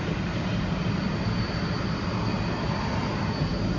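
A freight train of intermodal well cars rolling past a grade crossing: a steady rumble of wheels on rail, heard from inside a car.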